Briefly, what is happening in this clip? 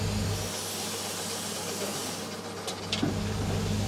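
Steady motor hum with a hiss of air, typical of an air compressor feeding a spray-paint gun.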